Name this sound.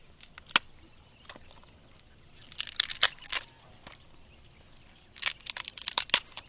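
pouring water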